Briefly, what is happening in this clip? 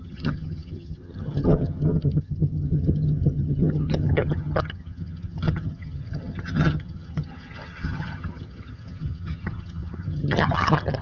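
Seawater rushing and gurgling around an action camera held underwater while diving, a low rumble that swells and fades, with many sharp clicks and knocks scattered through it.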